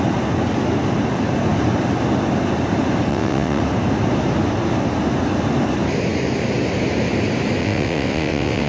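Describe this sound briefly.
Muddy floodwater rushing down a concrete-lined wadi channel in spate after thunderstorms, a steady wash of water noise.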